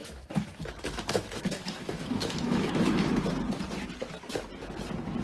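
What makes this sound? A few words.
cat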